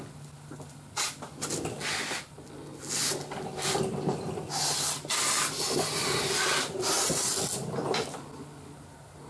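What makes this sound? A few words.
rustling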